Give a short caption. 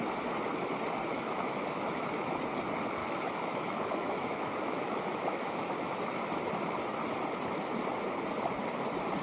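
Shallow snowmelt creek running over stones: a steady, unbroken rushing babble of water.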